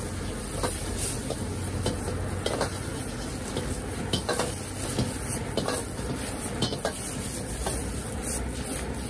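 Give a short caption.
Noodles sizzling as they are stir-fried in a wok, with frequent irregular clinks and scrapes of a metal ladle against the wok. The gas burner under the wok runs with a steady low rush.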